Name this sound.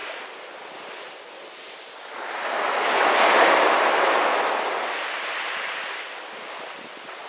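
sea waves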